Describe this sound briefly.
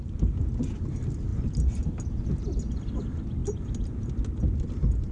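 Handling noise as the bass boat's livewell lid is opened and the caught bass is put in.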